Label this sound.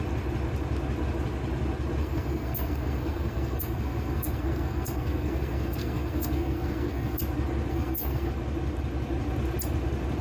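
marmoset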